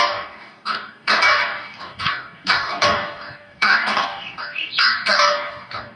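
Wrench clinking on a solar-mount hang bolt and its metal rail as the nut is tightened, a sharp metal clink about once a second, each ringing briefly.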